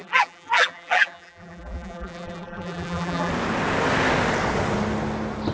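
A small dog barks three times in quick succession. Then a Nissan Juke drives past at speed: its tyre and engine noise swells to a peak and fades away.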